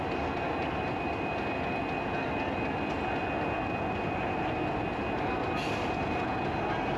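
Diesel locomotive's engine running steadily as it rolls slowly in with its coaches, a dense rumble with a faint high whine over it, growing a little louder toward the end. A brief click about five and a half seconds in.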